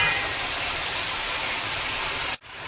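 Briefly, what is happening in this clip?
Onion-tomato spice masala sizzling steadily in hot oil in a nonstick wok while it is stirred with a spoon.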